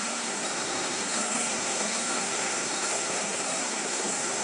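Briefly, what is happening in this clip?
A San Jui straight knife grinder's abrasive wheel running against a long steel knife blade: a steady, dense grinding hiss.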